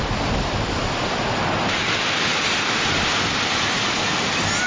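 Ocean surf breaking and washing up the beach, a steady rushing hiss, with wind rumbling on the microphone for the first two seconds. A short high-pitched cry rises just before the end.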